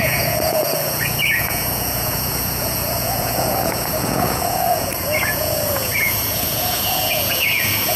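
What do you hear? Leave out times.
Morning chorus of birds in tropical forest: many short chirps and warbling calls, with a steady high-pitched hum underneath throughout.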